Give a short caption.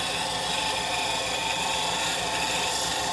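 A wood lathe runs with a steady motor hum while hand turning tools cut a spinning cocobolo pen blank, giving a continuous rough shaving hiss.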